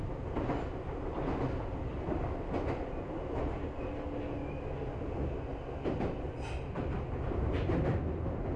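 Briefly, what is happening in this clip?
Meitetsu electric train running along the line, heard from inside the driver's cab: a steady rumble of wheels on the rails with repeated clicks over the rail joints and a low, steady hum.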